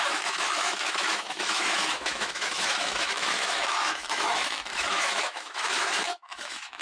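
A green 260 latex modelling balloon being twisted and squeezed by hand, the rubber rubbing against itself and the fingers in a continuous crackly rustle that eases off briefly about five and a half seconds in.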